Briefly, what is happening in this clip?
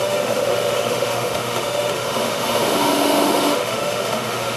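Benchtop drill press switching on and running steadily, a wire wheel brush spinning in its chuck.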